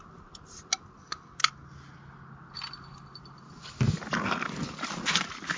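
A few light clicks over a quiet background. Then, from about two-thirds in, a close, dense crunching and crackling of footsteps on wet, melting ice and slush.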